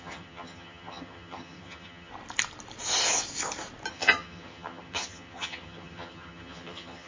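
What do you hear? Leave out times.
Close-miked eating sounds of spicy instant fire noodles.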